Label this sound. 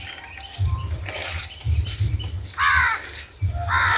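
crow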